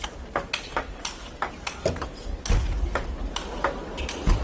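A fast table tennis rally: sharp clicks of the ball striking the bats and bouncing on the table, two or three a second. Two dull low thumps come through, the louder one near the end.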